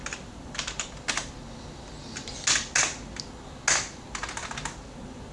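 Computer keyboard typing: irregular key clicks as a terminal command is typed, with a few sharper, louder keystrokes about halfway through.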